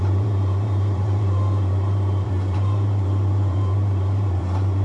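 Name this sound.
loader engine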